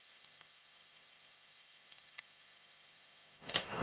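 A few faint, light clicks of small plastic parts being handled: the air bottle, its cap and the clear motor housing. They are spaced irregularly through the first two and a half seconds, against near silence. A man's voice begins just before the end.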